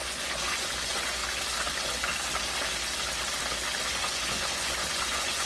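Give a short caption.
Cornmeal-breaded crappie fillets deep-frying in hot oil in a pan: a steady sizzle with fine crackling.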